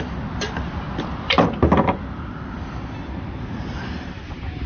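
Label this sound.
knocking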